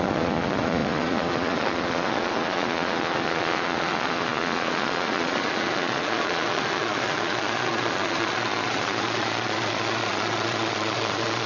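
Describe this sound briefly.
Cummins six-cylinder turbo diesel engine of a Morbark horizontal grinder running steadily.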